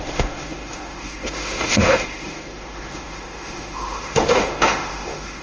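A few faint clicks and soft knocks of handling over quiet room tone, the loudest a single sharp click about one and a half seconds in and a short cluster of clicks near the end.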